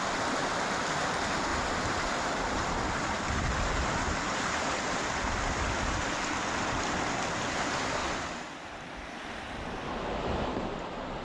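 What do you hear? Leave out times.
Steady rush of running water.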